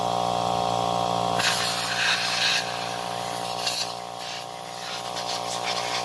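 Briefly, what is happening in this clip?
Compressed air hissing from an air blow gun in bursts as it blasts dirt and sawdust off a chainsaw's powerhead.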